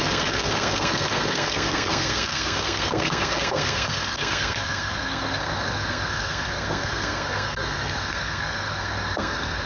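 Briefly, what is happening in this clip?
A cup of boiled water poured into a hot pan of chicken curry.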